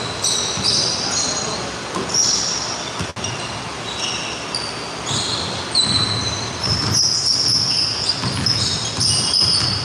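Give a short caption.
Basketballs bouncing on a hardwood gym floor, with sneakers squeaking in many short high-pitched chirps, echoing in a large gym.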